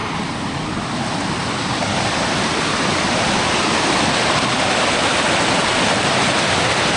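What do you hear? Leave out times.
Small waterfall and creek cascading over boulders.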